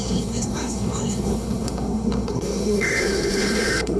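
FM radio hiss coming out of a small loudspeaker, starting suddenly about three seconds in with a faint whistle in it. Before it there are faint, short chirping tones over a low hum.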